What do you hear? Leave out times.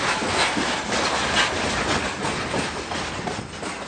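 A freight train of covered hopper wagons rolls past close by. Its wheels clack over the rail joints.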